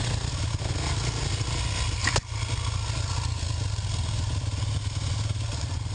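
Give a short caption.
Dirt bike engine running close up while riding a trail, the revs rising and falling.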